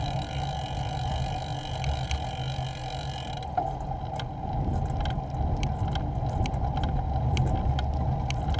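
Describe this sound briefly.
Riding a bicycle along a tarmac lane: a steady low rumble of wind on the camera microphone and tyres on the road, with small ticks and rattles from bumps.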